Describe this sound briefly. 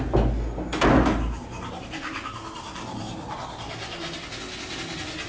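A toothbrush scrubbing teeth with quick back-and-forth strokes.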